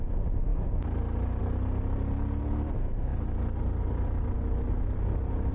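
Motorcycle riding with heavy wind rumble on the microphone. The engine note comes through about a second in, rises as the bike accelerates, then holds steady.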